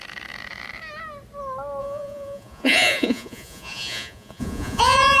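A toddler squealing in a high, held pitch, then making wavering, whiny vocal sounds and short bursts of voice. Near the end a baby lets out a long, loud, held shout.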